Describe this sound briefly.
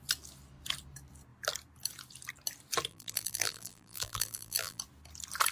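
Hands squeezing and kneading clear slime packed with foam beads, a dense run of crackly clicks and wet pops.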